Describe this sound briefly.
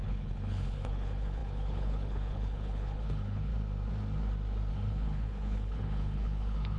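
Suzuki GSX-S1000GT's inline-four engine running steadily at low revs, close to the microphone.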